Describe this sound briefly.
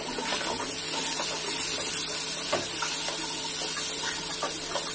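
Wooden spatula stirring and scraping masoor dal (red lentils) with onions in a frying pan, over a steady sizzle.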